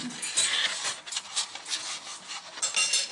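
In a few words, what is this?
paper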